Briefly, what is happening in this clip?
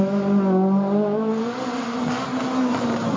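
Peugeot 106 rally cars' four-cylinder engines at full throttle on a tarmac stage, several cars one after another, revs climbing and dropping with gear changes and lifts through the bends.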